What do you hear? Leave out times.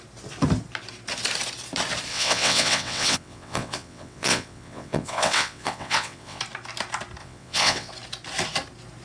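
Cardboard box being unpacked: crumpled kraft packing paper rustling and crackling as it is pulled out, with irregular knocks and taps of cardboard and packaged items handled on a table.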